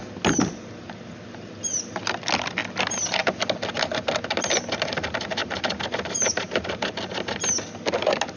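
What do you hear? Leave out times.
Hands working a kayak fish finder's plastic mount and cables: irregular plastic clicks, knocks and rubbing.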